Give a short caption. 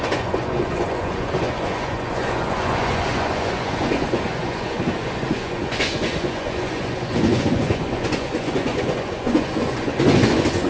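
Express passenger train running at about 110 km/h, heard from an open coach doorway: a loud, steady rush of wind and wheel-on-rail rumble. Now and then there is a sharp clack as the wheels run over rail joints and points.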